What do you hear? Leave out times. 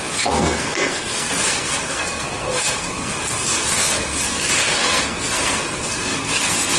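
8/2 cotton warp yarn rustling and swishing as it is pulled hand over hand and chained off a wooden warping mill, with a few sharp wooden knocks.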